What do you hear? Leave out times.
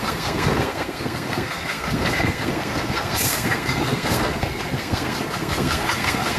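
Train running, heard from a coach behind a WDM3A ALCO diesel locomotive with a 16-cylinder ALCO 251 engine.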